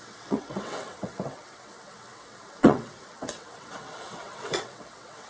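Kitchen items being moved and set down on a countertop, a glass carafe and a ceramic canister among them: scattered light knocks and clicks, with one sharp knock about two and a half seconds in.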